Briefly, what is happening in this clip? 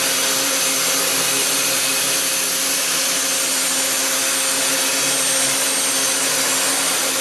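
Hwacheon M3-5AX 5-axis CNC machining center milling metal.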